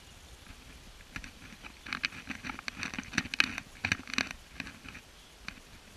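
Footsteps through long grass: an irregular run of soft crunching and swishing steps, thickest in the middle.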